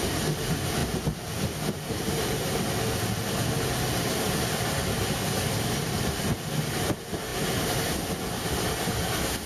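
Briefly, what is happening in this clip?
Narrow-gauge steam train hauled by the 1914 tank locomotive 99 6101, heard from on board as it runs. The wheels and carriages make a steady, loud running noise.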